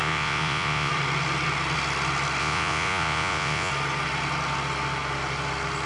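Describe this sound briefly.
Valtra 8050 forestry tractor's SISU 620DS six-cylinder 6.6-litre diesel running steadily, with a faint steady whine above the engine note, slowly getting quieter.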